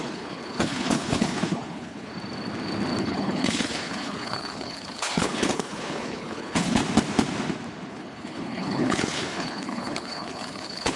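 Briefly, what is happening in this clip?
A 100-shot square fireworks cake firing in sequence.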